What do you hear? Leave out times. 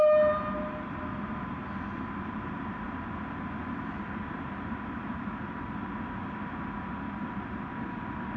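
PKP Cargo ET22 electric freight locomotive pulling away slowly with its train of flat wagons, a steady thin whine over the running noise.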